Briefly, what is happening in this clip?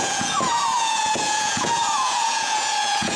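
Fireworks display with whistling comets launched in quick succession.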